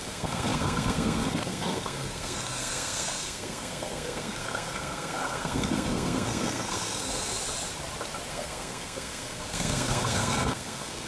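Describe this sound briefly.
Scuba diver's breathing heard underwater through the regulator.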